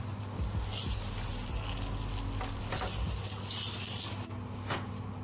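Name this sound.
frying oil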